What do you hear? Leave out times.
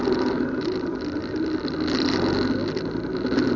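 Traffic at a standstill: vehicle engines idling, a steady low hum with irregular light rattling over it.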